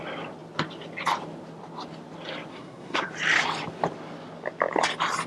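Bicycle tyre being worked onto the wheel rim by hand: irregular rubbing, scraping and clicking of the rubber against the rim, with a longer scratchy rub a little past halfway and a few sharp clicks near the end.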